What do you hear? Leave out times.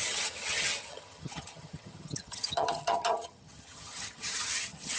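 Rough rubbing strokes, several in a row.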